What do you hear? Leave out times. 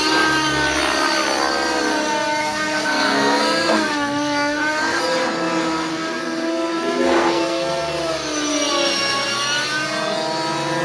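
O.S. MAX-55HZ two-stroke glow engine of a JR Vibe 50 RC helicopter running hard in 3D flight. Its pitch swoops up and down again and again as the load changes through the manoeuvres.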